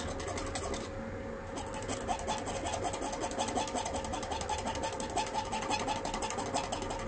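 Ceramic tweezers strumming and tapping across the fresh wire coils of a rebuildable atomizer as they are pulsed with heat, a faint, rapid scratchy ticking that gets busier about one and a half seconds in. It is the coil break-in, done to bring hot spots to the surface.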